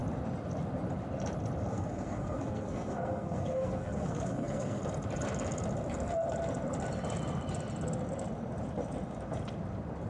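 Vienna E2 tram with its c5 trailer rolling slowly past through a curve, with steady wheel-on-rail noise and a few brief squeals and clicks. It grows quieter toward the end as the set moves away.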